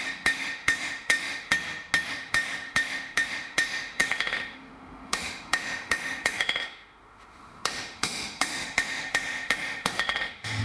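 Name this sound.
hammer on anvil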